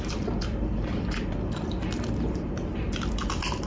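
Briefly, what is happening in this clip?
Close-miked eating: chewing and small wet clicks of hand-eating and shrimp peeling over a steady low hum.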